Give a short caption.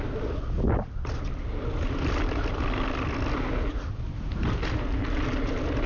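Wind rushing over the microphone and tyres rumbling on a dirt trail as an Evil Insurgent mountain bike descends at speed.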